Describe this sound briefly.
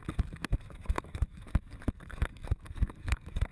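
An American Staffordshire Terrier running steadily.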